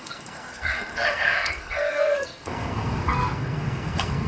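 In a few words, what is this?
chicken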